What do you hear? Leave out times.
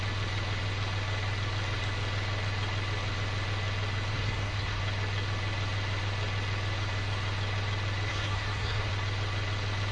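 Kubota compact tractor's diesel engine idling, heard close up.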